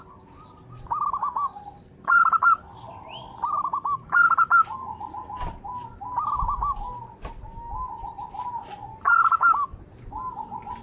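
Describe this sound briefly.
Zebra dove cooing: a female's call used to lure males.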